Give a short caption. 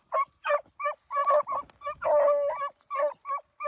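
Beagle hounds baying on a rabbit's scent trail. A few scattered barks come first.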